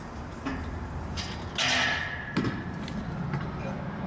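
Freestyle scooter grinding on a metal handrail: a scraping burst with a faint ringing note about two seconds in, then a sharp knock.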